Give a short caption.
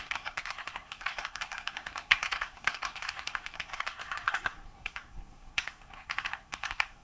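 Typing on a computer keyboard.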